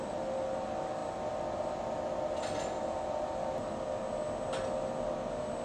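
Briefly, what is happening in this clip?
Steady hum of production machinery in an assembly room, with three sharp metallic clicks of parts being handled in an assembly fixture.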